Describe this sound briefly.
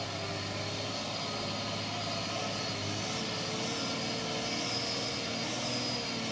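Hino Ranger dump truck's diesel engine pulling steadily under heavy load in low gear as the loaded truck crawls through mud.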